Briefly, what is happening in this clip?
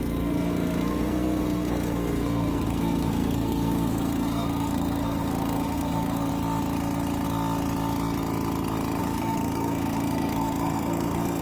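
Two-stroke backpack leaf blower engine idling steadily.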